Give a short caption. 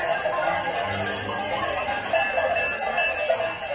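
Bells on a passing flock of goats and sheep clanking and jangling together, with the chatter of a crowd around them.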